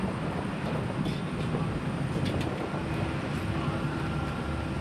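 Rolls-Royce Trent XWB turbofans of an Airbus A350 climbing out after takeoff: a steady low jet rumble.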